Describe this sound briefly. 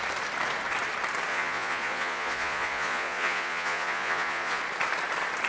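Audience applauding steadily.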